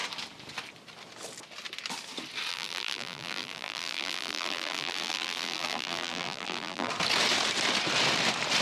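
Aluminium foil being handled and peeled open by hand, crinkling and crackling in a dense run of quick ticks. It is loudest about halfway through and stops suddenly near the end.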